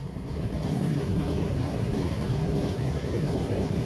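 A steady low rumble that grows over the first second and then holds level.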